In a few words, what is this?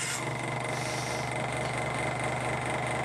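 scroll saw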